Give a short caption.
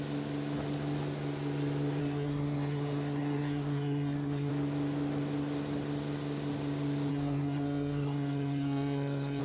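Speed race truck doing a burnout: its diesel engine is held at steady high revs in a loud, even drone while the rear tyres spin on the asphalt.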